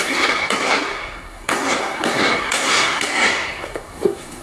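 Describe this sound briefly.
A red plastic-faced mallet striking a seal driver held against a Subaru EJ22 engine block's crankshaft end, driving in the rear crankshaft oil seal: three sharp, ringing taps, a short pause.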